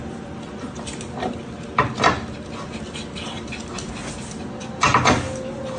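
Metal clinks and knocks from a bike pedal being handled and fitted onto an exercise bike's crank arm: two sharp knocks about one and a half seconds in, then a quick run of three near the end.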